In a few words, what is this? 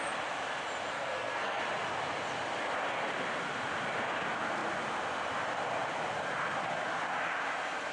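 jet engine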